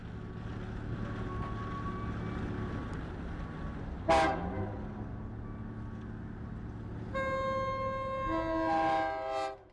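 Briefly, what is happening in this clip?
SEPTA Regional Rail electric train approaching and sounding its horn.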